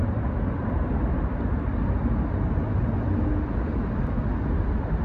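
Steady, low rumbling background noise with no distinct events.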